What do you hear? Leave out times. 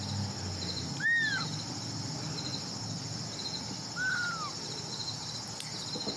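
Insects chirping steadily in a high, pulsing chorus, with a few short, high arched chirps.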